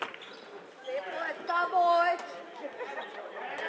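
Men shouting and calling out across an indoor handball court during play, one call held for about half a second near the middle, with a few sharp knocks from the ball and feet, echoing in the large hall.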